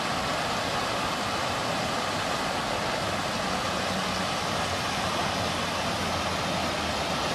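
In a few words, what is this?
ambient noise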